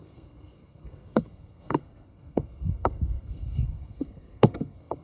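Hands kneading samosa dough in a stainless steel mixing bowl on a wooden table, the bowl knocking and tapping sharply about half a dozen times at irregular intervals as the dough is pressed and turned.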